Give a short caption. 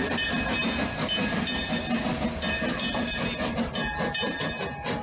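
Steam locomotive hissing steam.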